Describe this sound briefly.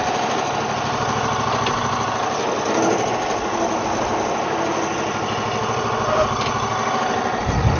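Garden tractor engine running steadily as the tractor is driven slowly.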